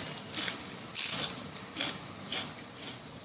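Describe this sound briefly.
Close-up eating sounds: a person chewing.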